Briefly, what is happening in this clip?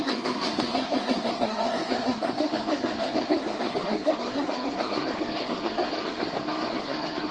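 Narrow-gauge steam train pulling away.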